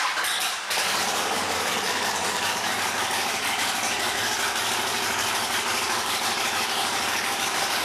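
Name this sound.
motorcycle engine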